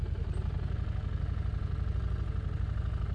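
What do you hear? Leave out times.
Harley-Davidson Street Rod 750's V-twin engine running steadily at low revs while the bike rolls slowly.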